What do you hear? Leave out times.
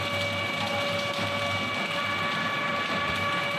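Double-shaft wood shredder running under load, its electric drive giving a steady whine of several tones over a constant crackle and crunch as the twin shafts chew through leafy tree branches.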